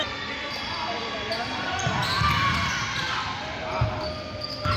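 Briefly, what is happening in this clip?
Basketball game sounds in a large gym: a basketball bouncing on the court again and again, among the voices of spectators and players.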